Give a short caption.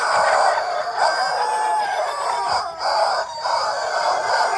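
Several squeezed rubber chicken toys squawking all at once, their screeches overlapping into one continuous squawking.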